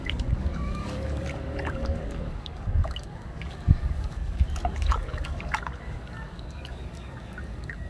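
Muddy water in a basin sloshing and dripping as hands swish and pull apart the soil-caked roots of flower seedlings, with scattered small splashes and drips over a low rumble.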